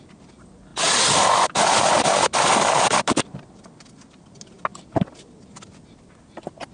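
Cordless drill boring through a plastic project box in a few short bursts about half a second in, lasting two to three seconds. Light clicks and taps of parts being handled follow, with a quick run of them near the end.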